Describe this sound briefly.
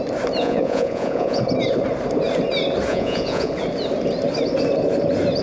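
Small birds chirping repeatedly in the background.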